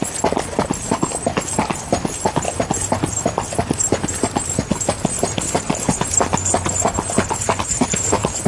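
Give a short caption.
A horse's hooves clip-clopping on pavement in a steady walking rhythm, with a high jingling from the rhythm-bead necklace of bells at its neck.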